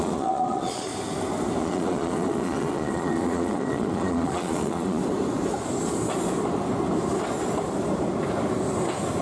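A Keihan Ishiyama-Sakamoto Line two-car electric train runs past on street track: a steady rumble of wheels and motors with a few light clicks over the rail joints. A short high tone sounds about half a second in.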